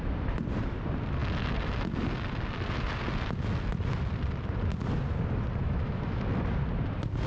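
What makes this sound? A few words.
fireworks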